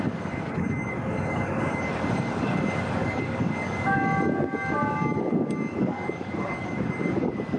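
CTA 7000 Series 'L' train running along the track: a steady rumble of wheels on rail with a faint high whine. About halfway through, a short cluster of higher tones rings for about a second and steps down slightly, and a single sharp click comes soon after.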